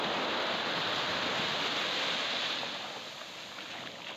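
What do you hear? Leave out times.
Small sea waves breaking on a sandy shore and washing up the beach, rising and falling in four slow surges.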